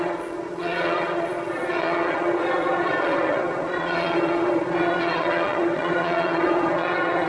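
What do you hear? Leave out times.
Church bells pealing.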